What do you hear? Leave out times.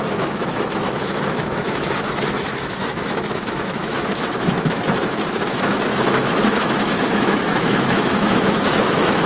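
Heavy rain pelting a car's roof and windscreen, heard from inside the moving car: a steady hiss dotted with many small ticks.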